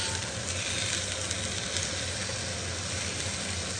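Seasoned chicken breasts sizzling in a hot nonstick frying pan: a steady frying hiss with fine crackling, over a low steady hum.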